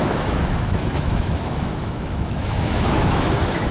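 Small waves washing in shallow surf, with wind buffeting the microphone; the wash swells a little about three seconds in.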